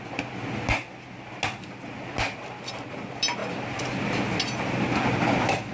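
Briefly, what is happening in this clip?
A knife chopping into the husk of a green coconut.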